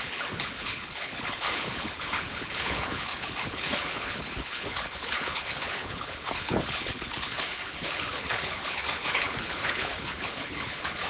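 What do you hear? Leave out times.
Marble-size hail and rain falling onto pavement, a dense, steady crackle of many small hits.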